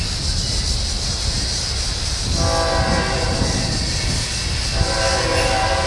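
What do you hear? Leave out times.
Freight train cars rumbling steadily across a railroad bridge.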